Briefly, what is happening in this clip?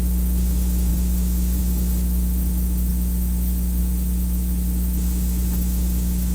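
Steady low electrical hum with a faint hiss, the noise floor of a silent film transfer.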